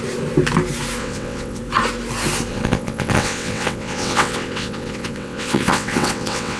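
Pages of a photo book being turned and handled: a string of short paper rustles and light taps, over a faint steady hum.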